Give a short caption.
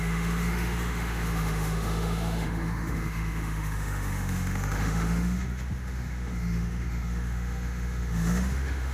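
Mini bulldozer's engine running at a steady pitch.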